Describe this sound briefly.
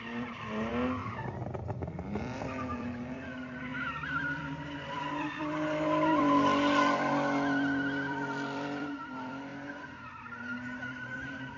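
Car engine held at high revs with tyres squealing in a wavering screech; the engine note dips and climbs again several times.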